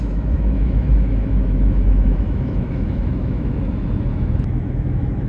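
Steady low rumble with a faint hiss, vehicle-type background noise, with a faint click about four seconds in.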